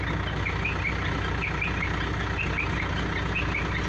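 A heavy vehicle engine running steadily, with short high chirps coming a few times a second in uneven clusters over it.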